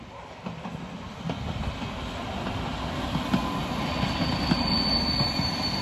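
ALn 668 diesel railcar approaching and passing, engine and wheels on the rails growing steadily louder, with clicks of the wheels over the rail joints. A high steady wheel squeal joins about three and a half seconds in.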